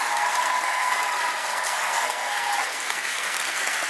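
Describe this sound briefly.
Audience applauding steadily.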